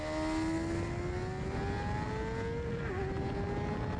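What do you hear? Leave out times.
BMW S1000RR's inline-four engine pulling hard through the gears.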